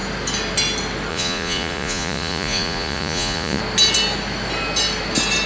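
Unitree Go2 robot dog moving about as it sniffs around: irregular light clicks and taps from its feet and joints, a few a second, over a steady hum.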